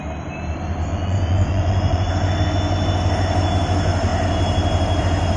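EMD WDP-4D diesel-electric locomotive's engine throttling up as the train accelerates: a heavy low drone that swells louder a second or two in, with a high whine rising in pitch.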